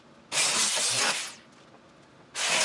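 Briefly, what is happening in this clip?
Angle grinder cutting through the rusty sheet-steel floor pan of a Willys Jeep body tub, in several long cuts with short pauses between.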